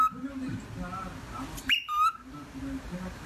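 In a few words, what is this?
cockatiel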